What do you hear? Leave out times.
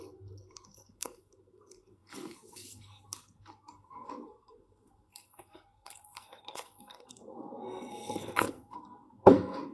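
Close-up chewing and mouth sounds of someone eating paratha, with fingers tearing the bread and picking at a glass plate in irregular soft clicks and scrapes.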